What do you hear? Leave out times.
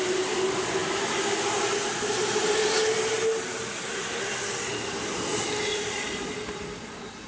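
JR East 205-5000 series electric train pulling out of the station.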